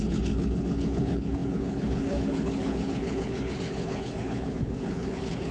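EMD FP7 diesel locomotive passing directly underneath, its 16-cylinder EMD 567 engine running with a steady drone under load, then the rumble of its passenger cars rolling along the rails.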